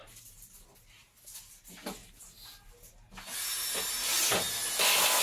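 A power tool runs in two loud, harsh bursts, the first starting about three seconds in and the second cutting off shortly before the end, with a brief break between them. Light knocks and clatter come before it.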